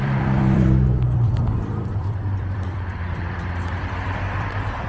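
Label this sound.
motor vehicle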